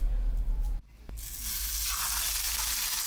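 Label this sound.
frying meat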